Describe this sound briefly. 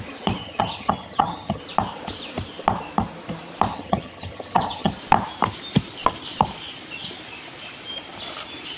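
A pestle pounding spice paste in a clay mortar.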